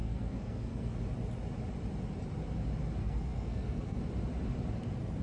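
Steady low rumble of a semi truck's engine and road noise inside the cab while driving.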